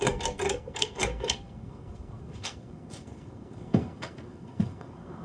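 Ceiling fan's pull-chain switch clicking several times in quick succession, with the metal chain jingling, then a few scattered lighter clicks and knocks, over the quiet steady running of the Hunter Dimensions fan.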